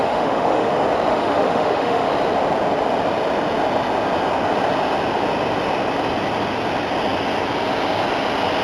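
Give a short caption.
Jet airliner engines running with a loud, steady roar.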